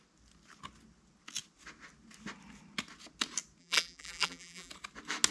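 Irregular small clicks and scrapes of plastic against the laptop chassis as the dummy drive holder is worked out of a Lenovo Legion 5's SATA drive bay, with the battery edge lifted to free it.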